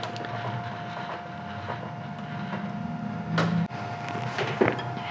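Vertical milling machine running with a steady hum and a thin whine while its table is traversed sideways. A few light knocks come near the end.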